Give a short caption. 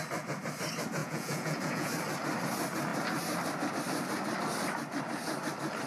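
Steam locomotive hauling passenger carriages, its exhaust beating in a fast, even rhythm.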